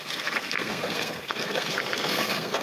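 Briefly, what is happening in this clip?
Mountain bike rolling fast down a rocky dirt trail: steady tyre noise on loose dirt and gravel with wind on the microphone, broken by frequent sharp knocks and rattles as the bike hits rocks.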